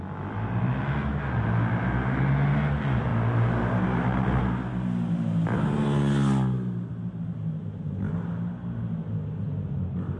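Single-cylinder four-stroke engine of a Yamaha YZF-R125 with an aftermarket Scorpion exhaust, accelerating as the bike rides past. It grows louder and climbs in pitch, is loudest at about six and a half seconds in as it passes close, then drops away quickly as it pulls off.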